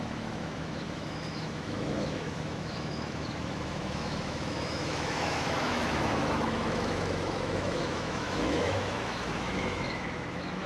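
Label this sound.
car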